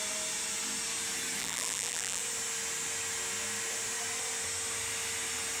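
Bissell upright vacuum cleaner running steadily: a constant hum with a strong high hiss of rushing air.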